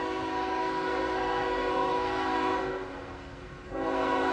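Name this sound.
train horn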